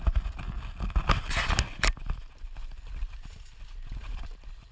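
Mountain bike rattling and clattering as it rides over a bumpy, rutted dirt trail, with irregular knocks over a steady low rumble. A burst of sharper clanks comes between about one and two seconds in.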